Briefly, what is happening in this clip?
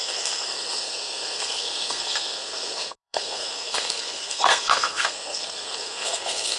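Insects chirring steadily in the background. Scattered light taps and clicks come from bamboo being split and worked with a knife.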